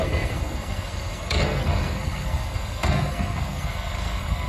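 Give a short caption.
Diesel engine of heavy earthmoving machinery running with a steady low rumble.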